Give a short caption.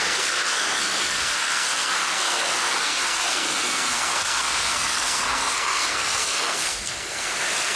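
Akron severe-duty water monitor firing a straight high-pressure jet, a steady hiss of water and spray striking a bulldozer.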